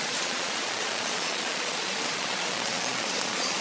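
Steady outdoor background hiss with a couple of faint short clicks, about a second in and near the end.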